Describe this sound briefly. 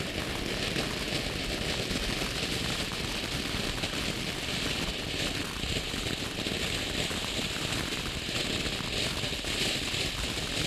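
Crystal Geyser fountain firework burning with a steady, faint hiss and light crackling as it sprays sparks and stars.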